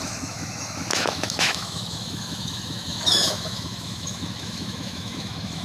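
Lifted 1998 Chevy Silverado Z71 with dual exhaust running low and steady as the truck crawls slowly along a trail, with a few sharp clicks just after a second in.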